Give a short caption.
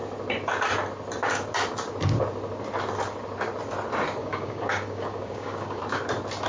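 Plastic Lego bricks clicking and rattling as they are handled and pressed back into place on a model's fuselage.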